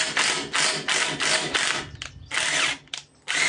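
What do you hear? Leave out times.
Cordless 18V driver with a socket bit driving a hex screw into a cast iron bearing block.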